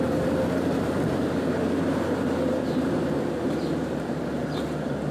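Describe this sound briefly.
Car engine and road noise heard from inside the cabin of a slowly moving car.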